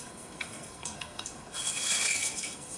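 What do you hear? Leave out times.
Croutons scooped by hand off a paper towel and scattered onto a plate: faint rustling of the paper and light clicking patter of the bread cubes, in a few short bursts.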